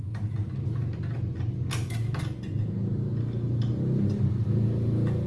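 A steady low engine rumble, as from a vehicle running nearby, growing louder about three and a half seconds in. A few light clicks about one and a half seconds in.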